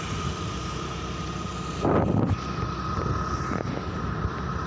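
Riding noise on a moving scooter: wind rushing over the microphone, with the running engine and tyres beneath it and a steady high whine. A stronger buffet of wind comes about two seconds in.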